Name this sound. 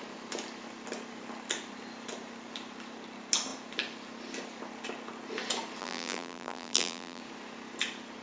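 chewing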